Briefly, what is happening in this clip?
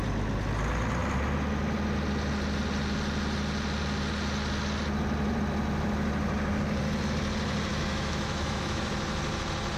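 Bizon Z056 combine harvester's SW-400 diesel engine running just after its first cold start after winter.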